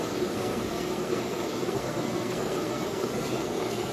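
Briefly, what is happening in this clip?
A steady mechanical hum with an even hiss, unchanging throughout, like a motor or fan running.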